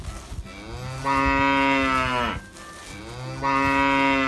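Cow mooing: two long, steady moos, each about a second and a half, the second starting about halfway through and dropping in pitch as it ends.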